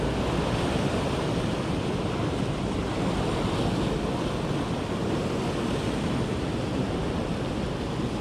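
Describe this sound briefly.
Ocean surf breaking and washing over coastal rocks in a steady wash of noise, with wind rumbling on the microphone.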